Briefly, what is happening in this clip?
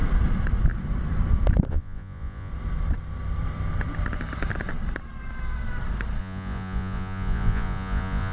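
Wind buffeting the microphone of a GoPro on a moving bike, a heavy steady rumble, with engine tones that hold steady for a while and rise and fall at times, and a few sharp knocks.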